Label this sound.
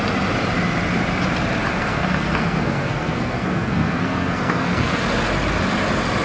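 car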